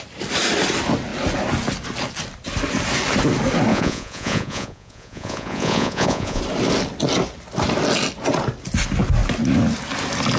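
Rubber-gloved hands pressing and squeezing sponges soaked in thick, foamy pine cleaning paste: wet squelching and squishing of lather in irregular pulses, with a few sharper clicks.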